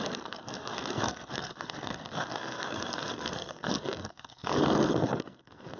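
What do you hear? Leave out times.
Plastic courier bag and plastic packaging crinkling and crackling as the parcel is opened and handled.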